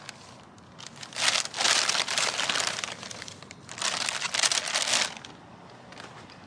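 Plastic trash bag crinkling as it is handled, in two loud bursts: one starting about a second in and lasting about two seconds, and a shorter one about four seconds in.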